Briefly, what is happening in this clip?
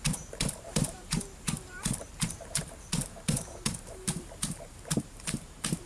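Pestle pounding chilies in a stone mortar.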